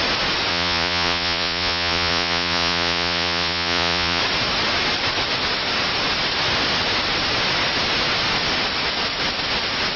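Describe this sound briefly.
Loud, steady hiss of static noise, even from low to high with no change and no other sound through it.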